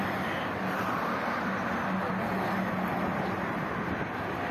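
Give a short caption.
Steady, dense road traffic: a continuous rush of tyres and engines from cars and lorries passing along a multi-lane highway below.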